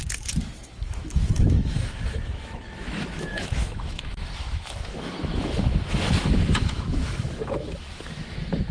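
Wind rumbling unevenly on the microphone, with rustling of a jacket and small handling clicks as a caught bass and its crankbait are handled.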